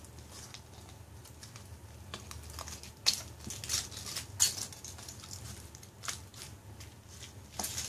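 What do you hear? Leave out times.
Foil wrapper of a Kinder Surprise chocolate egg crinkling and tearing as it is peeled off and handled, in short spells of crackling with small clicks in between.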